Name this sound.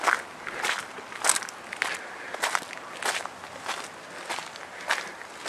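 footsteps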